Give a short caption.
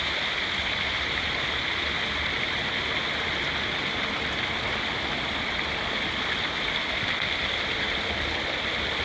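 Steady sound of running water from a small stream trickling over rocks and a thin waterfall spilling down a mossy cliff.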